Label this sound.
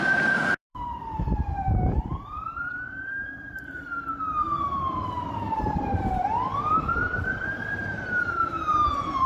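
fire truck siren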